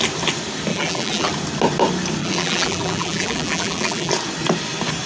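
Spoon stirring thick dhokla batter in a metal bowl: soft scraping, with a couple of sharp clinks of the spoon against the bowl about two seconds in and a quick run of clinks near the end.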